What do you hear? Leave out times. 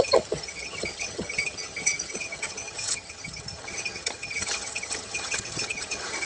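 Hare hound working the scent on a hillside, its collar bell jingling steadily as it moves.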